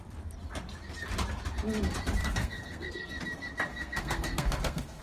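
Domestic pigeons cooing, with scattered clicks and scuffs, and a thin steady high tone through the middle seconds.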